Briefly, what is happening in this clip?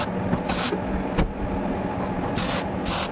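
MIG welder laying a string of short tack welds, each a brief crackling burst, with pauses between them, over a steady hum.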